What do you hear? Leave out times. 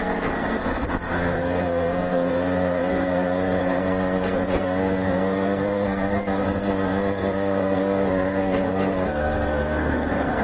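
Two-stroke motorized-bicycle engine running steadily under way, with the rider's speed holding.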